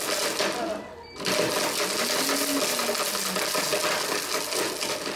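Blendtec blender motor running at full power, grinding and churning broken plastic toy fragments in its jar. It cuts out briefly about a second in, then runs again in a second, longer burst that stops just before the end.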